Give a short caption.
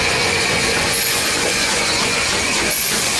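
SR Merchant Navy class steam locomotive No. 35006, a three-cylinder Pacific, approaches with a train.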